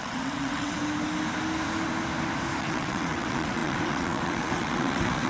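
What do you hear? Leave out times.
A PKP EP09 electric locomotive at the head of an express train, heard with irregular swells of low rumble.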